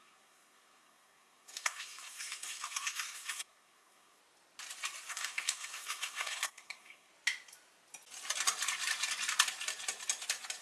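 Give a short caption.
Wire whisk beating batter in a glass mixing bowl, with fast rhythmic scraping and the wires clicking against the glass. It comes in about six spells with short pauses between them.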